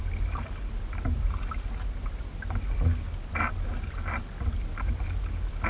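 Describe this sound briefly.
Double-bladed kayak paddle dipping and pulling through calm water, with irregular small splashes and drips over a steady low rumble.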